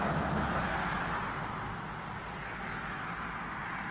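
A car passing on the road, its tyre and road noise loudest at first and fading as it moves away.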